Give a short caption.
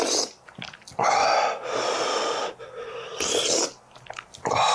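A person blowing on a spoonful of hot stew to cool it and sipping from it: about eight short, breathy puffs and slurps close to the microphone, with short pauses between.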